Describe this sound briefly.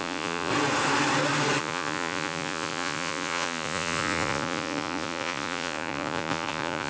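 A pack of outlaw karts, small winged dirt-track sprint karts, racing at speed, their engines running together in a steady, unbroken din.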